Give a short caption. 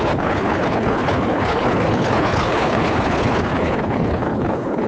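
Rough surf breaking and washing up a sandy beach, with strong wind buffeting the microphone.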